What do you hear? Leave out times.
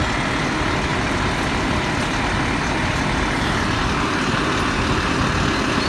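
Steady low rumble of street traffic and engines.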